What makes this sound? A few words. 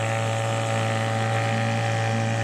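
engine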